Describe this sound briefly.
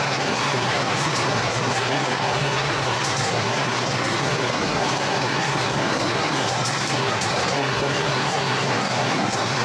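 Steady, even hiss with a constant low hum underneath and a few faint, scattered ticks.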